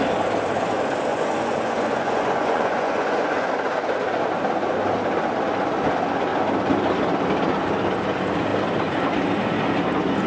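A Class 25 diesel-hauled passenger train running past close by: the locomotive passes first, then its coaches roll by with a steady noise of wheels running on the rails.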